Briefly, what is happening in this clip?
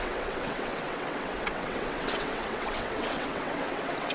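River water rushing steadily over a rocky bed.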